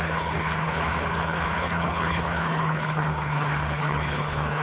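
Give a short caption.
Tractor diesel engines running hard at high revs under heavy load, pulling a loaded sugarcane trolley that is stuck.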